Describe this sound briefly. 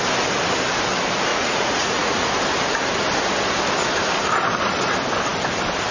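Tsunami floodwater rushing past, carrying debris: a steady, unbroken noise of moving water.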